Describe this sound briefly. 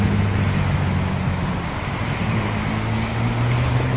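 Road traffic.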